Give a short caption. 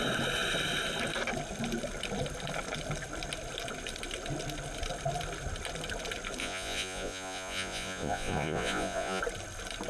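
A scuba diver's regulator breathing heard underwater.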